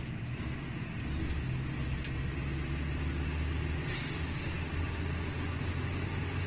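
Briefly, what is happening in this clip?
Volvo FH460's diesel engine running under way, heard from inside the cab as a loud, low drone whose pitch steps up and down several times. A few brief sharp clicks or rattles sound over it.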